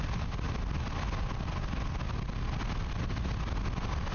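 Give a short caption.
Steady road and wind noise of a car driving at highway speed, heard from inside the cabin: a loud, even low rumble with a faint steady hum above it.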